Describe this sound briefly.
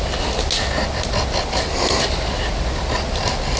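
A convex-ground carbon-steel knife blade shaving thin curls down a dry wooden stick: faint scraping strokes of feather-sticking.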